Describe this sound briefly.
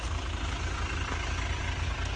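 Hyundai Grand Starex van's engine idling steadily, a low continuous rumble.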